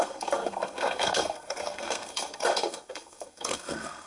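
Big Shot die-cutting machine being hand-cranked, its rollers drawing the cutting plates, with a steel star die and cardstock between them, through the machine with a steady run of small mechanical clicks and rattles.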